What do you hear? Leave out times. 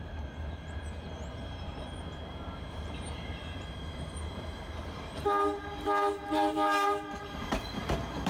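A train's low rumble.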